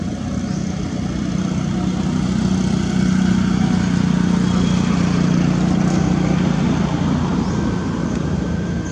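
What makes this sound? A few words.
traffic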